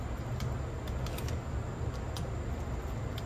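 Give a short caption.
Small screwdriver working a screw into the cassette transport mechanism: a few scattered light metal clicks and ticks.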